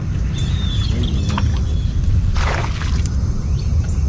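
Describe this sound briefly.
Outdoor ambience: birds chirping now and then over a steady low rumble.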